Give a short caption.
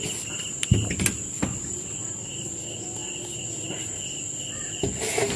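Footsteps, shuffling and clicks of someone walking while carrying a steel plate.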